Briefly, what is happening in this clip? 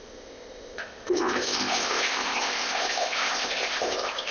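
INAX 306 toilet flushing.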